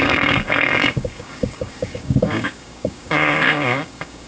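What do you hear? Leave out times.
A string of fart noises: several short blasts and sputters.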